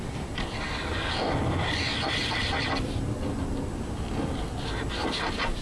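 Tip of a ZIG glue pen rubbing over a cardstock tag, strongest for about two seconds early on, with light clicks and taps as the pen and paper tags are handled near the end.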